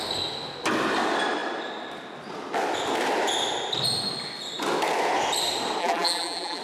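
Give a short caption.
Squash rally.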